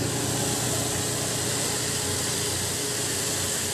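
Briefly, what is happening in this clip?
An engine running steadily at an even pitch, with a constant drone.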